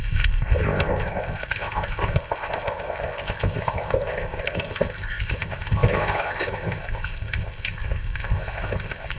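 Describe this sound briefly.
Shallow-sea water heard underwater through a camera housing: a steady low rush with bubbling, scattered clicks and crackles, and several louder bubbling swells.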